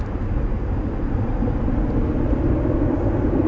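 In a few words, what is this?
jet engine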